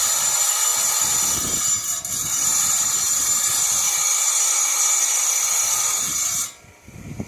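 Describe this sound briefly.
Harbor Freight electric tile saw running with a steady high whine while cutting rock.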